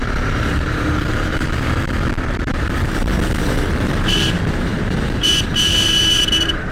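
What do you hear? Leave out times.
Royal Enfield Continental GT motorcycle running at highway speed, with steady engine and wind noise.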